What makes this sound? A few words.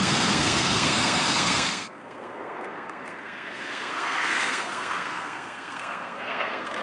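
jet engine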